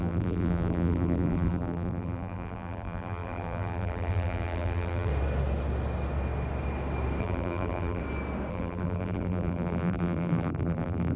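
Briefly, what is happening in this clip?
Twin-engine jet airliners climbing out at takeoff thrust: first a Boeing 757's engines, a dense steady jet noise with a high whine that slowly falls in pitch.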